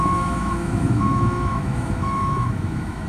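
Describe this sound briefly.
Cat 926M wheel loader's C7.1 ACERT diesel engine running, its pitch rising and falling as the machine works.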